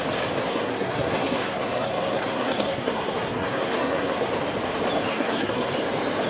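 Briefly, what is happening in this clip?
Passenger train running along the track, heard from on board: a steady rush of wheels on the rails with some clickety-clack.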